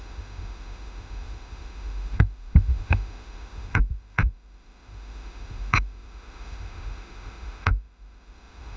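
Car driving slowly on a rough gravel track: a low rumble broken by seven sharp knocks, bunched between about two and a half and four and a half seconds in, then single knocks near six and eight seconds.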